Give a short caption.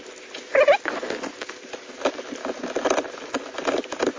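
Screws being turned in by hand on the plastic blower-resistor mount of a heater housing: scattered light clicks and scratching.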